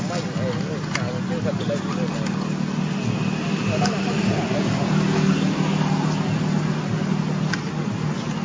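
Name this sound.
voices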